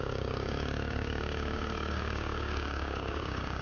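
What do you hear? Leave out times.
Enduro dirt-bike engine running at low, fairly steady revs while the bike is worked slowly over hard terrain.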